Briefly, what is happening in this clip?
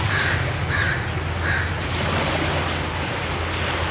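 Wind on the microphone and water noise over the steady low drone of a ferry's engines.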